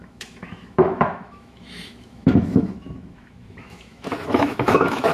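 Dishes being handled on a kitchen counter: a glass and a blender jar knocked down and moved. There are sharp knocks about a second in and again past two seconds, then about a second of denser clattering near the end.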